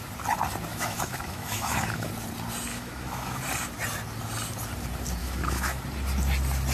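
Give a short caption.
Two English bulldogs play-wrestling, making dog noises at close range.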